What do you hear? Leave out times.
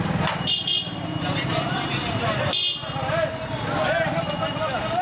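Busy street noise: a motor engine hums and people talk, with repeated bursts of a high-pitched tone.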